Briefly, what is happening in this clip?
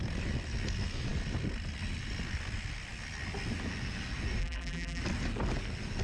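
Mountain bike riding along a dirt trail strewn with dry leaves: a steady rumble and rattle from the tyres and bike, with wind buffeting the microphone.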